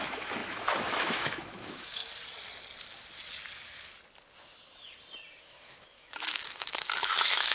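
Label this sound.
frying pan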